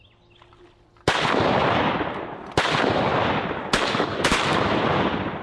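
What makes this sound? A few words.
shotgun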